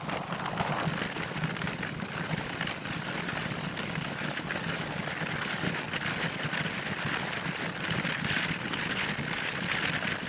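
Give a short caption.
Motorcycle running under way, heard from the rider's seat, with wind and road noise.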